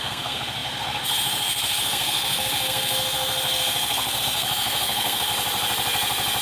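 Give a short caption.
Belt-driven band sawmill running, its blade cutting lengthwise through a large log in a steady, continuous whine and rasp.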